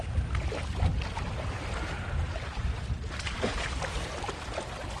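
A steady low rumble of wind on the microphone, with a hooked Arctic char splashing at the surface in the shallows as it is reeled in.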